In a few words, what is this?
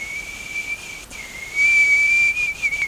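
whistling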